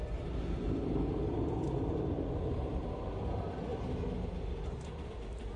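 Tour tram running steadily at low speed, a continuous rumble heard from on board.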